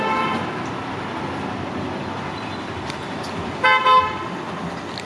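A horn sounds twice over a steady background noise: a longer toot about a second long at the start, then a short one about three and a half seconds in, each holding one steady pitch.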